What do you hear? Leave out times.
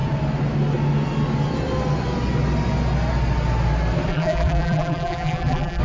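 Kubota tractor's diesel engine running steadily with a front-mounted snowblower attached, with a faint whine that slides up and down in pitch.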